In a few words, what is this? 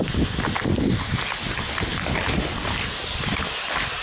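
footsteps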